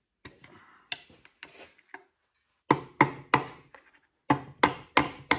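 Sharp metal-on-metal tool strikes in two quick runs of four and five blows, about three a second, driving out the stuck input shaft of an NV4500 five-speed transmission. Lighter clinks and scraping of tools come about half a second in, before the blows.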